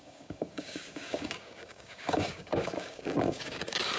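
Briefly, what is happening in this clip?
Pages of a large picture book being handled and turned.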